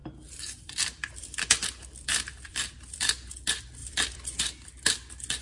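McKenzie's whole black peppercorn grinder bottle being twisted, cracking peppercorns with a run of quick crunching clicks, about three to four a second.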